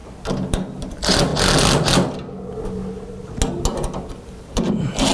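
Cordless drill with a socket bit, run in four short bursts to tighten nylon locking nuts onto the bolts of a steel heater bracket; the loudest burst comes about one and a half seconds in.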